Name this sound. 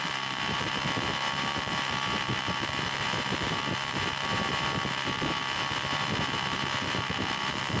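model engine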